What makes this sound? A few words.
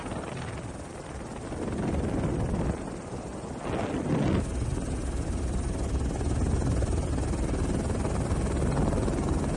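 helicopter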